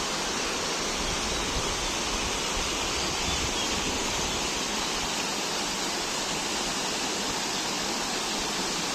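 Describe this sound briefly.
Steady rushing of water from a cascading waterfall, an even hiss-like roar with no break.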